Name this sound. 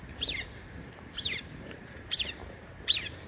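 otter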